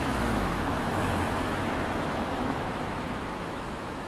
Soundscapes > Urban
2025 04 11 08h28 - Perpignan Saint-Assiscle - Rondpoint et autolaveuse
Subject : Close to a roundabout in Saint-assiscle, a street-cleaner passing by. Date YMD : 2025 04 11 08h28 Location : Saint-Assiscle France. Hardware : Zoom H2n. Weather : Processing : Trimmed and Normalized in Audacity. Notes : Facing west.
Perpignan, round-about, roundabout, Saint-assiscle, Street-cleaner